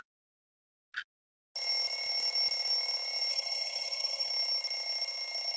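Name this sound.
alarm clock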